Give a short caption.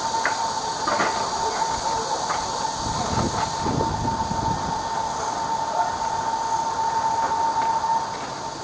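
High-pressure drain jetter running steadily with a high whine, jetting water through the hose to clear a blocked rainwater downpipe, with a few sharp knocks along the way.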